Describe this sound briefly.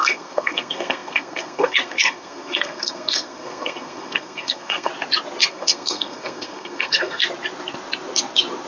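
Close-up eating sounds: a small plastic spoon clicking and scraping in a clear plastic cup of soft milk pudding with mulberries, with chewing and mouth sounds. The sound comes as irregular sharp clicks in small clusters.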